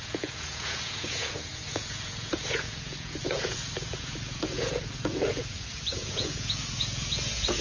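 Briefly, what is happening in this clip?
Metal spatula stirring meat in a metal wok over a fire, scraping and clacking against the pan amid a steady sizzle.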